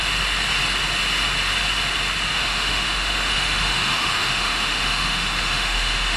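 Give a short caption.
Propeller aircraft's engine and slipstream heard from on board in flight.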